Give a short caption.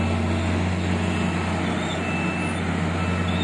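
Steady road noise from riding an electric kick scooter along a wet street: a constant low hum with an even hiss of tyres on the wet pavement.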